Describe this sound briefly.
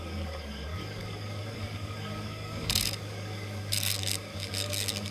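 Motorcycle engine running at low road speed, heard from a camera mounted on the bike.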